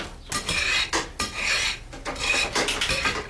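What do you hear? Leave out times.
Metal forks clinking and scraping on ceramic plates during a meal.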